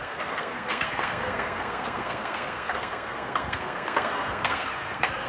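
Ice hockey play: a steady scraping of skate blades on the ice, broken by irregular sharp clacks of sticks and puck.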